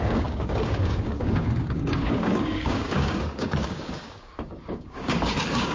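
Garbage truck's rear compactor running, its engine rumbling under load while the packer crunches and cracks the furniture and scrap in its hopper, with repeated knocks and creaks. The noise drops briefly about four and a half seconds in, then picks up again.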